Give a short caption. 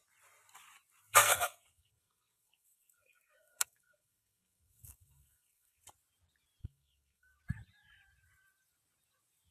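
A freshly caught fish thrashing on dry grass and in a metal basin of water as it is handled.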